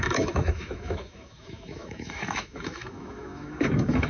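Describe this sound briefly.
The side door of a Hymermobil motorhome is unlatched and opened.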